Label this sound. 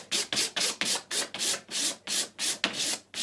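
sandpaper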